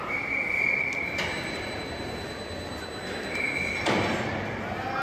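Train moving slowly, its wheels squealing: a high steady squeal that breaks off and comes back, over a rumble, with two sharp knocks a little over two seconds apart.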